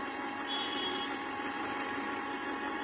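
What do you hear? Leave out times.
Electric Sujata mixer-juicer blending pineapple into juice.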